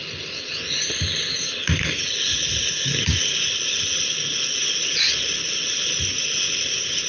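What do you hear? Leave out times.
Steady low hiss of room noise with a handful of sharp clicks.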